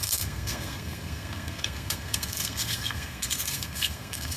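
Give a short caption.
Handling sounds of an old rusty infill plane, metal casing with wooden infill, being turned over and worked in the hands: scattered light clicks and taps.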